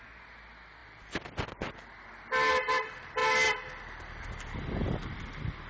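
A car horn sounding two short blasts in quick succession, about two and a half seconds in. A low rumble follows and grows louder toward the end.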